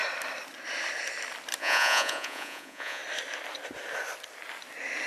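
Breathing of the person filming, close to the microphone while walking: a series of noisy breaths in and out, roughly one a second, the loudest about two seconds in.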